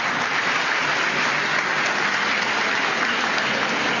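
A large congregation applauding steadily, many hands clapping at once.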